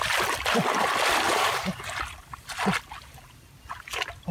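Shallow muddy water splashing and sloshing as hands and feet work through flooded grass, a rushing spell in the first half followed by a few short separate splashes.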